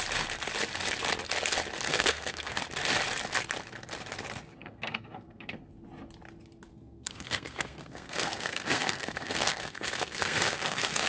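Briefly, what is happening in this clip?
Clear plastic piping bags crinkling and rustling as they are squeezed and handled to push foam beads and foam eggs out into a glass bowl. The crinkling comes in long bouts.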